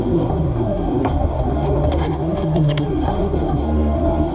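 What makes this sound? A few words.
car engine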